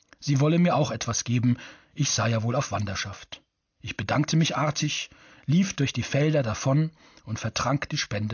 mariental-dorf - in der klosterkirche
Produktion: Deutschlandradio Kultur/Norddeutscher Rundfunk 2009
Mariental, Germany, 8 August